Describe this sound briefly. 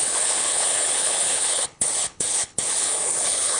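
Badger Krome double-action airbrush with an ultra-fine 0.2 setup, spraying water on compressed air as a test after repair: a steady high hiss. The hiss cuts off briefly about a dozen times as the trigger is released and pressed again. Its working hiss shows the rebuilt air valve is passing air.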